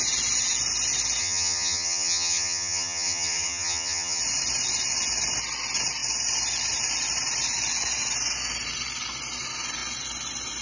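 Hand-held brazing torch flame hissing steadily, its flame held on a saw tooth to braze on a new carbide tip.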